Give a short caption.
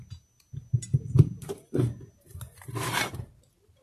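Gear change lever and its cast-iron housing being handled and fitted together: a run of small clicks, scrapes and knocks of metal parts.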